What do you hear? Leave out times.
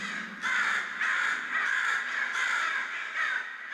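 Crows cawing.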